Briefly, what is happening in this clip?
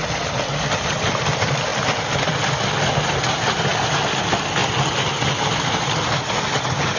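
Water gushing steadily from a tubewell outlet pipe and rushing into an irrigation channel.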